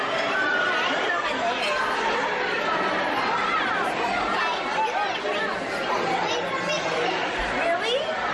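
Chatter in a busy restaurant dining room: many overlapping voices, adults and children, with no single voice clear.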